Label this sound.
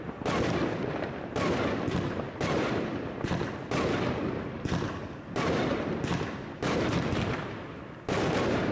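fireworks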